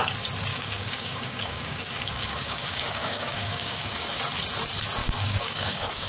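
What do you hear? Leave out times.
Cumin seeds, asafoetida and chopped green chillies sizzling in ghee in a nonstick frying pan: a tadka being tempered. A steady sizzle with scattered crackles and pops, stirred with a wooden spatula.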